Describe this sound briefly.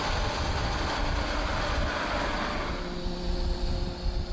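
John Deere S670 combine harvesting corn up close: a loud, dense rush of the machine working through the standing stalks.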